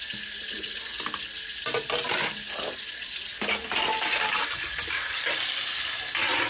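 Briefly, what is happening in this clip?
A few sharp knocks.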